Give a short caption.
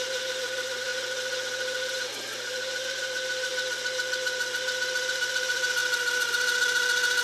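Taig lathe's motor whining under load while a spring parting-off tool cuts into a 1 5/8 inch mild steel bar, too big a cut for this small lathe. The sound grows louder.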